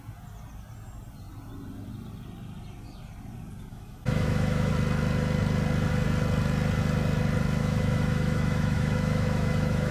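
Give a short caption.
A low steady rumble.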